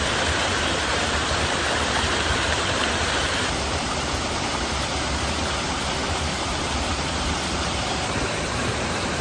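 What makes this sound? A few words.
stream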